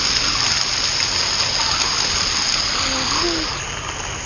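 Water from splash-pad spray jets rushing and splattering in a steady hiss that thins out a little before the end.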